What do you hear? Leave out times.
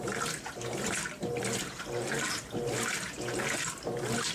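Consul 16 kg top-load washing machine agitating its load in rinse water.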